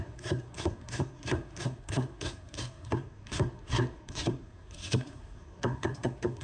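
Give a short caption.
Kitchen knife slicing an onion on a cutting board.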